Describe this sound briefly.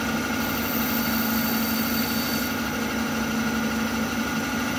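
CNC milling machine run as a lathe: its spindle hums steadily while a fixed turning tool cuts the spinning brass bar.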